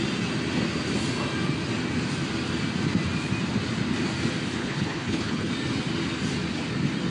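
Double-stack container train's well cars rolling past: a steady rumble of steel wheels on the rails, with a few louder clanks.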